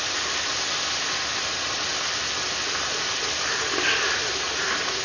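Potato-wrapped chicken rolls deep-frying in hot oil in a pan: a steady sizzling hiss.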